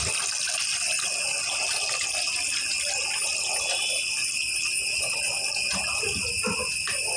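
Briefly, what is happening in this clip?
Salt brine pouring and splashing out of a tipped pickle jar into a plastic strainer.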